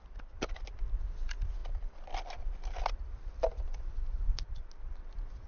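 Gusty wind rumbling on the microphone, with about eight scattered sharp clicks and clacks as small gear is handled among loose shale stones. The sharpest click comes near the end.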